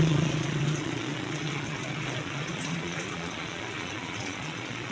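Steady rain falling, with a vehicle's engine hum dying away over the first few seconds.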